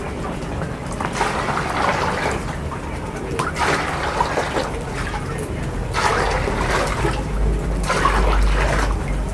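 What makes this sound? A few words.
pouring liquid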